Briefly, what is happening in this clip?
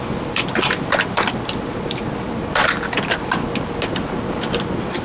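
Typing on a computer keyboard.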